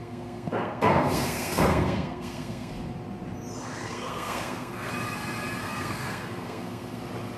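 CNC milling machine starting up again after a tool change: bursts of rushing noise about half a second in, then the spindle spinning up with a rising whine around three and a half seconds in and running on at a steady pitch over the machine's steady hum.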